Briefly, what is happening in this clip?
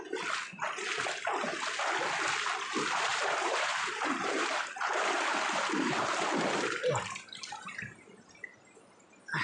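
River water splashing and sloshing. First come scattered separate splashes.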